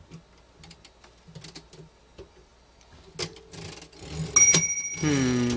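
Royal HH typewriter carriage giving faint clicks as it is shifted against the margin stops, then the typewriter's margin bell strikes once with a bright ding that keeps ringing. A short falling voiced sound comes just after the ding.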